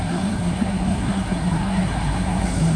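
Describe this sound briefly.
JCB backhoe loader's diesel engine running steadily under load while its backhoe arm works the soil, with a few sharp knocks now and then.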